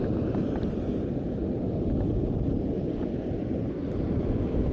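Wind buffeting the microphone in a steady low rumble, with sea surf beneath it.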